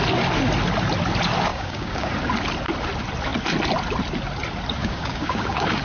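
Muddy ditch water splashing and sloshing as a man wades and dips a plastic tub into it to fill it, with a single sharp knock a little under three and a half seconds in.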